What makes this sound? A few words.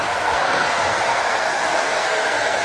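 passenger train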